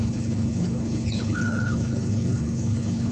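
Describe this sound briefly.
Steady low mechanical hum, like an engine running.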